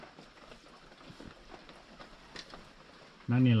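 Steady hiss of rain falling and water trickling among wet streambed rocks, with a few faint knocks.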